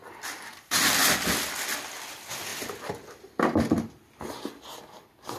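Handling noise from a pair of suede sneakers being turned over in the hands above a tissue-paper-lined shoebox. There is a stretch of rustling about half a second in, then a few short scuffs and soft knocks.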